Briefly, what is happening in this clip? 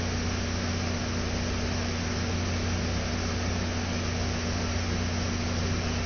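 Steady low electrical hum under a constant hiss, with no other distinct sound.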